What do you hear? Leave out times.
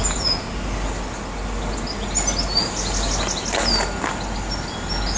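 Small birds chirping in short, high calls over a faint steady low hum.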